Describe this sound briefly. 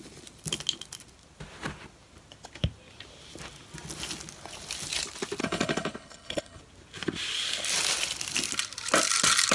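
Packed dust, hair and grit being emptied out of a vacuum cleaner's dust bin onto carpet.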